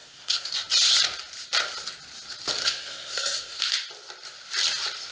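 Large corrugated cardboard shipping box being handled: its flaps drag and scrape in a series of irregular rustling scrapes, the loudest about a second in.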